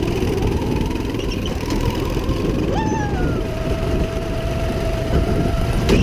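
Go-kart engine running steadily under the driver at speed, with a whine that drops in pitch about three seconds in and then holds steady. The sound cuts off abruptly near the end.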